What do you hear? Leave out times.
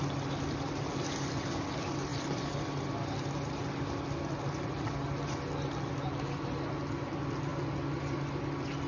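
Prawn and vegetable bhaji simmering and sizzling in a non-stick pan: a steady hiss and bubbling, with a low steady hum underneath.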